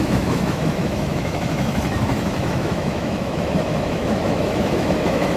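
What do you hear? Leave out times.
Freight train cars rolling steadily past at trackside, with a continuous rumble and rattle of steel wheels on rail.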